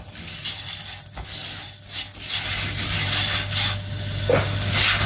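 Popcorn kernels in hot oil in a stainless steel pan, stirred with a silicone spatula: faint scraping and rattling, with a sizzle that grows louder over the second half. Near the end, a few sharp clicks as the first kernels start to pop.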